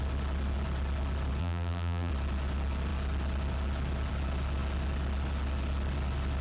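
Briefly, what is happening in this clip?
Eurocopter AS350 helicopter's single turboshaft engine and rotor.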